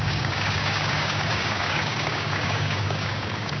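Congregation applauding, a dense, even clatter of many hands, over a steady low hum.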